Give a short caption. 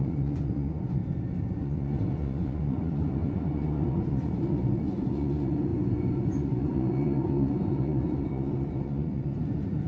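BLS RBDe 566 electric motor coach running along the line, heard inside the driver's cab: a steady rumble of wheels on rails with a little faint ticking.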